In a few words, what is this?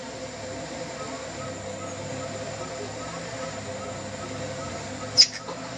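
wren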